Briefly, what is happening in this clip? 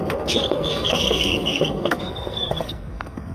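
Skateboard wheels rolling on concrete in a low, continuous rumble that swells and fades as the boards pass, with sharp clacks of a board hitting the ground now and then.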